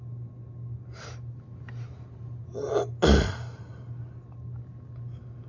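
A soft breath about a second in. Near the middle comes a quick intake of breath, then a short, sharp, sneeze-like burst of air with a low thump, the loudest moment. A steady low hum runs underneath.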